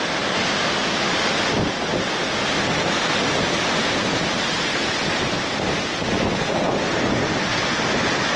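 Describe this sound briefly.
Storm-force wind blowing in a steady, dense rush and buffeting the microphone.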